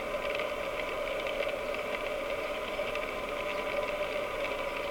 벌집_bee hive...bees hiving in a log under a cliff-face on public land...of about 7 hives there is activity in only 1...there are also many other empty hives along this valley...contact mics hear a pulse inside the structure...condenser mics hear the avian activity in the valley as well as the noise from the nearby road and how it affects the hive...in a news article published this same week it is reported that 'Korean Beekeeping on the brink of collapse as 10 billion honeybees disappear'.